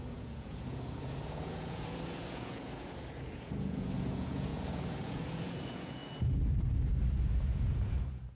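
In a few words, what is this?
rumble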